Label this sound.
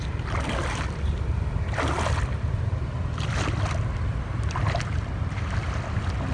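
wading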